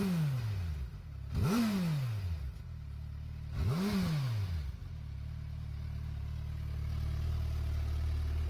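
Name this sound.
motorcycle engine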